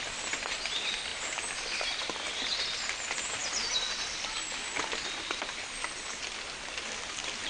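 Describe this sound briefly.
Steady patter of rain with scattered single drops landing, and small birds chirping over it.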